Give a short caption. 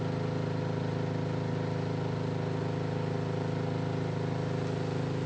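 Steady electrical hum of a high-voltage transformer driving a Lichtenberg fractal burn through wet wood, broken by a few sharp snaps of arcing at the electrodes.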